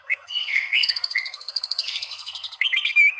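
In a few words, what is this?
songbird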